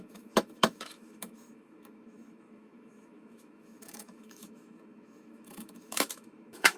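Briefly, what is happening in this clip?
Scattered knocks and clicks as a square red cedar block is handled and mounted between the centres of a wood lathe, over a low steady hum.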